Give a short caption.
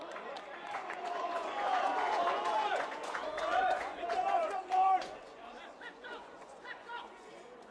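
Several men shouting over one another.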